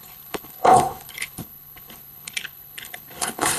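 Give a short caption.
Cardboard box being opened by hand, its seal torn and top flaps pulled open.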